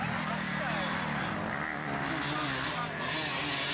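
Enduro dirt bike engine running at low, gently varying revs, with people talking in the background.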